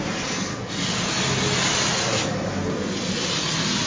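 Chalk rubbing across a chalkboard as lines are drawn: a dry scraping hiss in long strokes.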